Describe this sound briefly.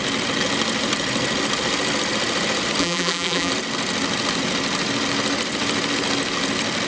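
Atlas AT2284 three-step zigzag industrial sewing machine running steadily as it stitches a zigzag seam.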